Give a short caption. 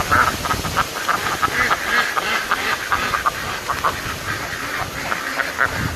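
A flock of ducks quacking on the water.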